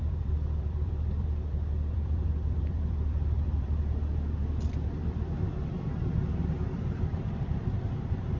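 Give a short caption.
Electric double-deck regional train pulling out of the station past the platform.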